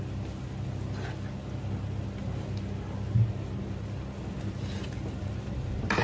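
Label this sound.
spatula on pan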